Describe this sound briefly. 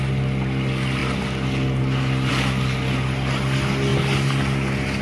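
Vehicle engine running steadily with wind and road noise.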